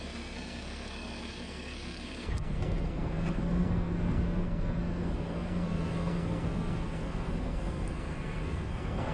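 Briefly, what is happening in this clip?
A motor vehicle driving, with continuous engine and road rumble.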